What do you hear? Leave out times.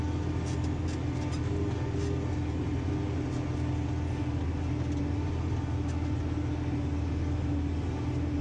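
New Holland tractor engine running at a steady working speed under load, heard from inside the cab as a constant low drone.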